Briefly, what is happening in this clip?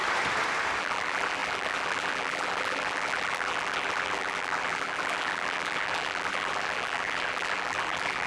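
Large audience applauding, breaking out all at once and keeping up an even, steady clapping.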